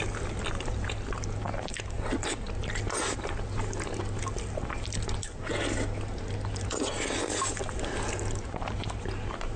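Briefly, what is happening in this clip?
Close-miked eating: a person biting and chewing soft, gelatinous braised beef joint meat with tendon and skin off the bone, with irregular wet clicks and lip smacks.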